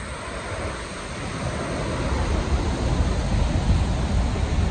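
Steady rushing roar of Niagara Falls' falling water, a loud even noise that grows slightly louder after about a second.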